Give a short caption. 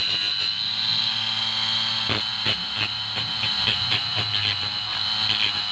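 Homemade battery-powered mini grinder, a small electric motor spinning an abrasive cutting disc, running loud with a steady high whine while the steel tip of a compass is ground against the disc in a run of short scrapes.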